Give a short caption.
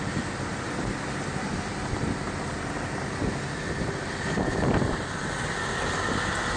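A fishing boat's engine running steadily under way, a constant low hum under a haze of wind and water noise.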